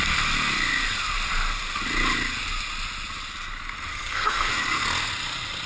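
KTM dirt bike splashing through a deep muddy puddle: a loud splash of water and mud hits right at the start. The engine revs rise and fall as the bike pushes on through the wet ruts, then the sound settles lower near the end.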